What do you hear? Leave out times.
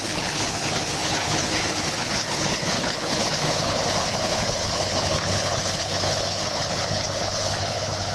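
John Deere tractor's diesel engine running steadily under load while pulling a reversible mouldboard plough through the soil. It passes close by.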